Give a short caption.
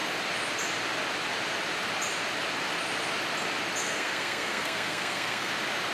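Steady outdoor background noise, an even rush with no distinct events, and faint short high chirps scattered throughout.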